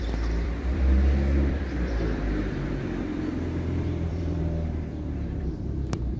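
Low rumble of a passing motor vehicle, swelling about a second in and staying up, with one sharp click near the end.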